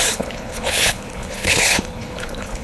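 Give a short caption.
Close-miked eating sounds.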